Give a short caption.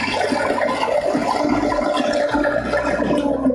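Countertop blender with a glass jar running at full speed, churning a thick purple potato and coconut milk mix.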